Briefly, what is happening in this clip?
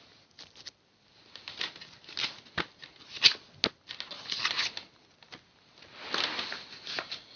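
Plastic DVD case being handled and turned over in the hands: a scattered string of sharp clicks and taps, with several short bursts of plastic rustling and crinkling.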